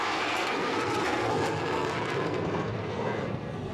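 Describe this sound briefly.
Jet noise of a General Dynamics F-111's twin TF30 afterburning turbofans, with reheat lit, as the jet passes close and banks away.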